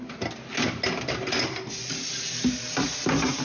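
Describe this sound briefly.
Dishes and utensils clattering and clinking as they are handled on a kitchen counter.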